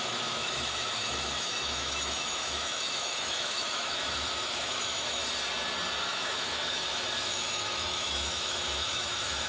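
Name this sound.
circular saw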